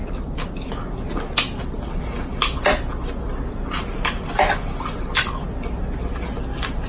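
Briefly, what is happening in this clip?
Close-miked chewing of a mouthful of salad, with many small wet mouth clicks.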